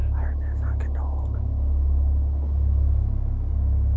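A person whispering briefly in the first second and a half, over a steady low rumble.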